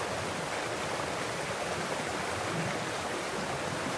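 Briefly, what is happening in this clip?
Mountain stream running over a small cascade between boulders: a steady, even rush of flowing water.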